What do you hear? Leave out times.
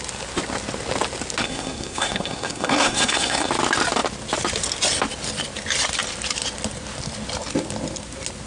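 Kindling fire crackling and popping in the open firebox of a small sheet-metal wood stove, with a few louder snaps among the steady small crackles.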